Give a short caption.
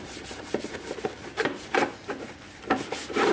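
Hands handling the plastic parts and wiring of a disassembled table fan, giving a run of sharp clicks and knocks.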